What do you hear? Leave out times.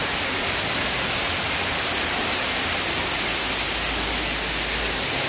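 Man-made waterfall pouring over artificial rock into a shallow pool: a steady, even rush of falling and splashing water.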